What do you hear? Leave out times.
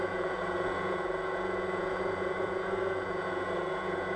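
Multirotor drone's motors and propellers running, picked up by the camera on the drone itself: a steady buzzing hum made of several held tones whose pitch shifts slightly as the drone flies.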